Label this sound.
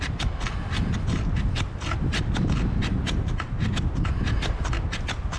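knife scraping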